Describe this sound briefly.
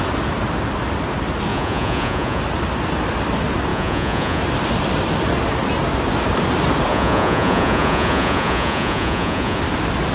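Ocean surf breaking and washing up a sandy beach, with wind buffeting the microphone.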